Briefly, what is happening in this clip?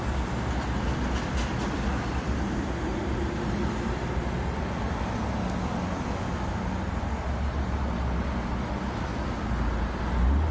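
Road traffic passing on a busy multi-lane road.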